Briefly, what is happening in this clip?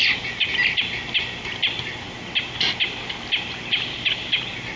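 Birds chirping.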